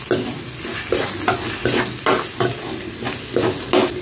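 Metal spatula scraping and clinking against a steel pan, about two to three strokes a second, as fried elephant-yam pieces are stirred into masala, with the oil sizzling underneath.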